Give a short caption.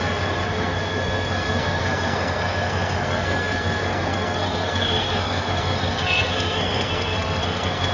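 Diesel-electric locomotive hauling a passenger train slowly out of the station around a curve.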